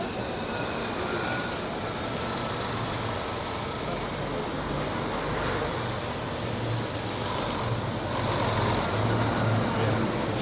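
A motor vehicle engine running with a steady low rumble.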